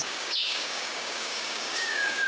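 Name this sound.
birds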